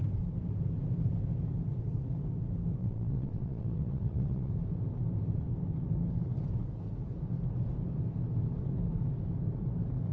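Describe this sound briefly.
Steady low rumble of a car cruising on an expressway: tyre, road and engine noise heard from inside the car.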